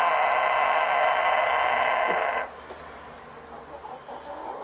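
Rooster holding one very long, steady crow that cuts off suddenly about two and a half seconds in, followed by soft clucking from the hens.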